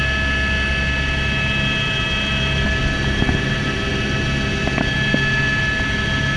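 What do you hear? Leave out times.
Helicopter's turbine engine and rotors running steadily as heard inside the cockpit: a constant high whine over a low drone, through lift-off and forward flight.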